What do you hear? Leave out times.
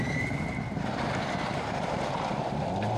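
Rally cars on a gravel stage. First a Mitsubishi Lancer rally car accelerates away, engine running hard with gravel crackling and pelting. After an abrupt cut a Subaru Impreza rally car approaches and passes at full throttle, its engine pitch rising through the gears over the hiss of tyres on loose gravel.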